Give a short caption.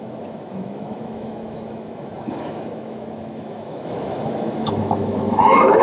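A robot's suction-gripper vacuum blower switching on: a steady hum.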